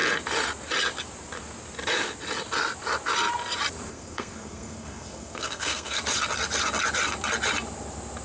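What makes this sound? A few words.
hoof rasp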